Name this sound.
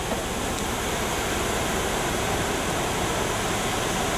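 fire hose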